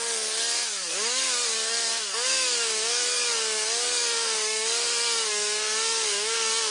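Chainsaw running under load as it rips lengthwise along a log, with a guide bracket on the bar. Its engine pitch dips twice early on as the chain bites, then holds fairly steady with a slight wobble. The sound cuts off abruptly near the end, leaving silence.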